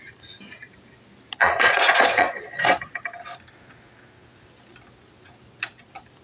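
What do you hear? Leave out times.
Scattered light clicks and taps of a plastic toy train engine's body, chassis and wheels being handled and fitted back together.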